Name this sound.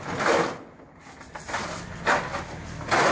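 beer crates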